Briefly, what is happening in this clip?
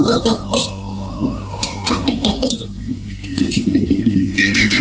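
Metal spatulas chopping and scraping a half-frozen coffee ice cream mixture on a frozen steel ice-roll plate: irregular sharp taps and scrapes of metal on metal, coming in bursts, over a steady low hum.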